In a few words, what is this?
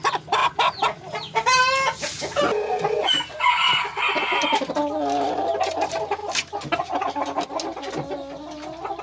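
chicken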